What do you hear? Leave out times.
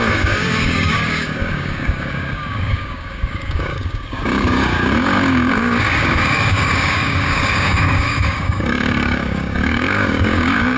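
Yamaha dirt bike engine heard on board, revving up through the gears in several long pulls and dropping off between them as the rider rolls off for corners.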